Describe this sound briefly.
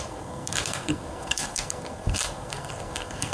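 Plastic K'NEX rods and connectors clicking and knocking as pieces are fitted and the scissor linkage is handled: scattered sharp clicks.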